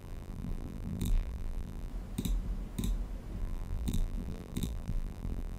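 Five faint computer mouse clicks, spread unevenly over a few seconds.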